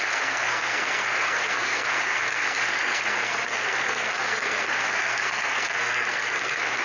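Audience applauding, a steady clapping.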